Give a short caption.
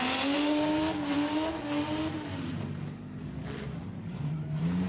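Engines of several demolition-derby SUVs, minivans and trucks revving hard and unevenly as they push and ram one another. Their overlapping pitches rise and fall over a constant noisy rush.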